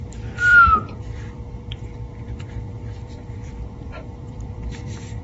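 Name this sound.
whistle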